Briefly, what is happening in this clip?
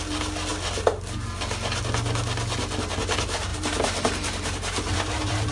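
Silvertip badger shaving brush scrubbing lather over a stubbled face: a soft, continuous scratchy rubbing.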